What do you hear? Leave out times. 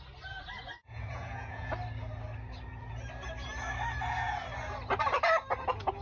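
Gamefowl roosters crowing and clucking in a yard of penned birds.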